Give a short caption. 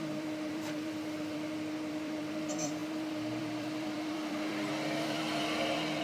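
Steady mechanical hum and whir of a running electric machine, with a few light clicks as the metal engine case and parts are handled.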